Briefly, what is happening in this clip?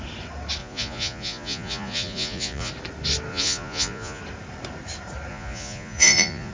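Watercolour brush working on paper: faint, irregular scratchy strokes.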